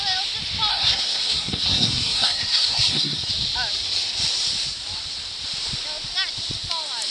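Skis sliding over packed snow with a steady hiss, while wind buffets the microphone in uneven low rumbles.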